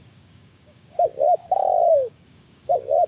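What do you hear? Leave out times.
Spotted dove cooing over and over.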